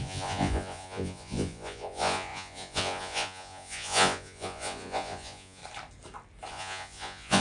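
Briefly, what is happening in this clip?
Gift wrapping paper crinkling and tearing as a tightly wrapped present is picked at and pulled open by hand, in irregular crackles with a few sharper rips.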